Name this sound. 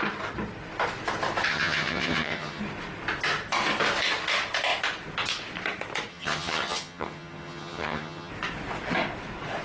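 paper bag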